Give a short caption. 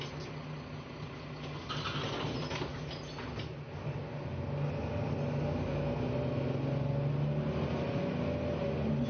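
Ride inside a Mercedes-Benz Citaro diesel city bus: the engine's steady drone under a haze of road noise.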